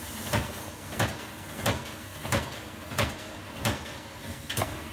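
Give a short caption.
CNC turret punch press punching a steel sheet into perforated mesh.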